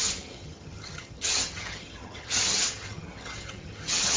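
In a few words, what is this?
spray paint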